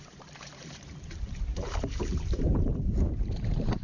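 Wind buffeting the microphone in a low rumble that grows much louder about a second in, with a couple of short splashes from a hooked largemouth bass thrashing at the side of the boat.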